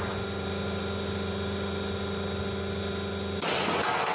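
100-ton hydraulic press brake running with a steady hum from its pump motor while it bends a steel door-frame section. About three and a half seconds in, a louder rushing noise sets in as the bent sheet is drawn out.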